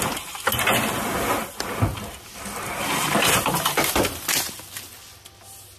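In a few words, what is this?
rake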